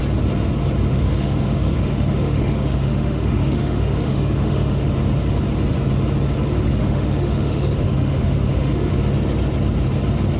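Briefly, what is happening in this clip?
1968 Dodge D300 tow truck's engine idling steadily.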